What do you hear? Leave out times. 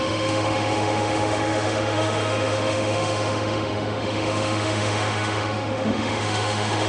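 Spindle moulder running with its dust extractor: a loud, steady machine drone and hum, with the rushing noise of timber being fed past the cutter.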